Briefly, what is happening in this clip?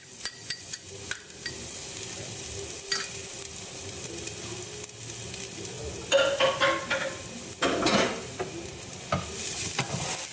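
Chopped garlic sizzling in hot olive oil in a stainless steel pot, with a steady hiss. A spatula stirs it and scrapes against the pan in several spells.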